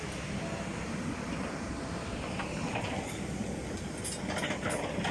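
Kobelco crawler excavator's diesel engine running steadily with a low rumble, with a few sharp clicks and knocks in the last couple of seconds.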